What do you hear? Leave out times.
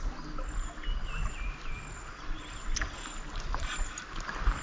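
Mountain river water rushing steadily.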